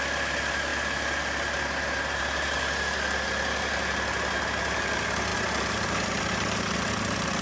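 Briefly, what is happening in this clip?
Caterpillar C12 inline-six diesel engine running steadily at idle on a test stand, with a steady high whine above the engine note.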